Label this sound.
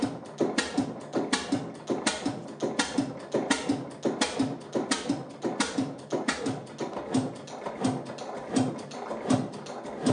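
stationary engine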